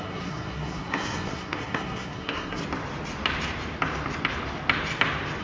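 Chalk writing on a chalkboard: an irregular run of short taps and scratches as the chalk strikes and drags across the board, with two sharper taps near the end, over a faint steady low hum.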